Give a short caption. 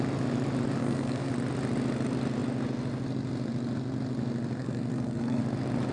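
Motorcycle engine running at a steady highway cruise, holding a constant low drone, with wind noise on the microphone from the speed.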